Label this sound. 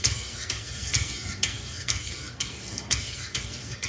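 knife sharpener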